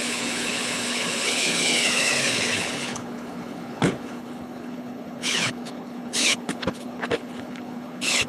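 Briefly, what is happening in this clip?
Cordless drill-driver driving a screw through a wooden runner into a sled base.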